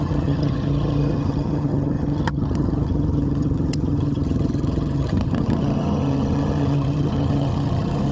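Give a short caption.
Yamaha Raptor 700R's single-cylinder engine running through a full CT Racing aftermarket exhaust and FCI intake while the quad is ridden on pavement.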